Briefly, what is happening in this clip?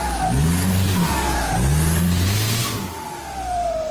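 Diesel engine of a lifted 4x4 pickup revving hard under load as it churns up a muddy trail, its pitch rising and falling with each blip of the throttle, with a high whine rising and falling above it.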